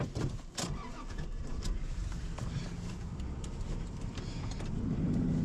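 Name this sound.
truck engine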